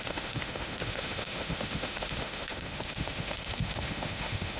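Campfire embers crackling faintly, with scattered sharp pops over a low hiss; the loudest pop comes a little under one and a half seconds in.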